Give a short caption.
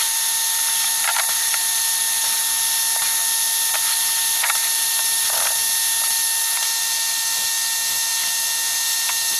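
Sandblast cabinet's blast gun running: a steady hiss of abrasive media blasting paint off pressed-steel toy parts, with scattered sharp ticks of grit and metal knocking.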